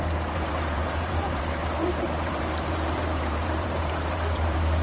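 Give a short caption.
Steady rush of flowing river water, with a constant low hum underneath.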